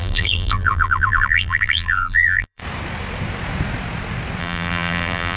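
A bird chirping in a quick run of short rising notes over a low rumble, cutting off abruptly a little under three seconds in; after that only a steady noisy background hum remains.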